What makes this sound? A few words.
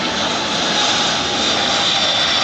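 jet airliner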